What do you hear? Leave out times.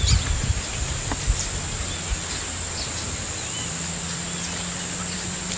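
Cattle mooing.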